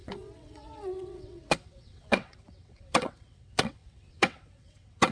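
Cleaver chopping a sugarcane stalk into pieces on a wooden board: six sharp chops at an uneven pace of roughly one every two-thirds of a second, starting a little under two seconds in. Before the chops, a voice hums a tune.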